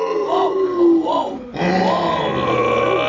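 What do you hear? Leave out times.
Wordless unaccompanied group singing.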